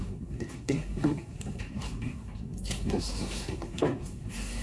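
Wet eating sounds of spicy noodles being slurped and chewed, with a few short, sharp smacks.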